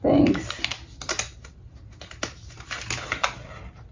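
A small folded slip of paper being unfolded by hand: a scattering of soft, sharp paper crackles. A short vocal sound comes just after the start.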